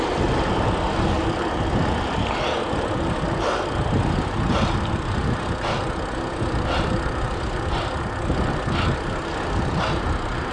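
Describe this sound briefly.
Urban road traffic: motor vehicles running close by, with a steady rush of road noise and scattered sharp clicks.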